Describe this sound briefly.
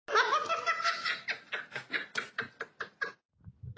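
A man laughing hard.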